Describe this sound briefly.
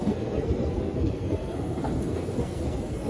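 Train running along the rails, its wheels clicking over the rail joints in a steady clickety-clack.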